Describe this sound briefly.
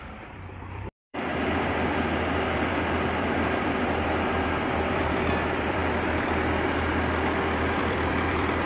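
Steady outdoor background noise with a low rumble.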